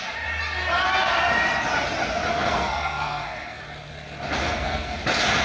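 Crowd voices in a large hall, then, about five seconds in, a loud thud of a wrestler's body hitting the wrestling ring mat, followed by a short echo.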